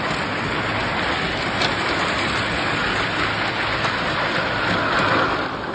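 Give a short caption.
Ride-on miniature live-steam locomotives running on track, a steady noisy working sound.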